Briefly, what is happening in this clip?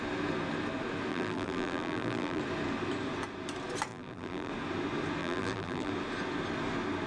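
Steady mechanical hum runs throughout.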